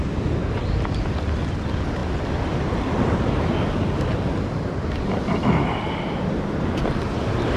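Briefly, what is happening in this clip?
Ocean waves surging against a rocky shore, with wind buffeting the microphone.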